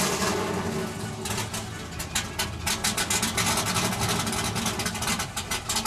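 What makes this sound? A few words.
truck engine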